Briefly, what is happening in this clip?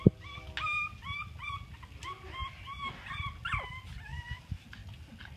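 Chihuahua puppies whimpering and squeaking, with many short, high calls one after another.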